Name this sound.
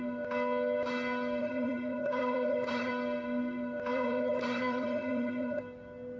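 church bell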